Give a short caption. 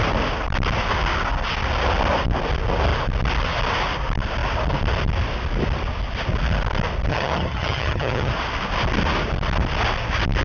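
Lava explosions at a lava ocean entry: a continuous loud, deep roar with a few scattered sharp cracks.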